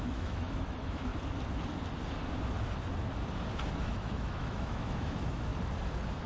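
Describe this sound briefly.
Steady low rumble of a camera riding on a bicycle along a paved path: wind buffeting the microphone over the sound of the tyres rolling.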